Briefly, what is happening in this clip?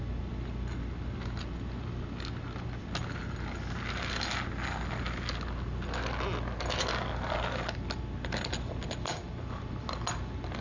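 A small die-cast Thomas toy engine pushed by hand along plastic toy track.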